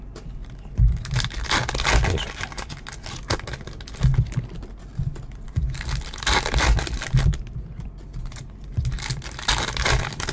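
Foil wrappers of Topps Chrome Bundesliga trading-card packs being torn open and crinkled, in a few separate rustling bursts, the loudest about 6.5 and 9.5 seconds in, with cards shuffled in between.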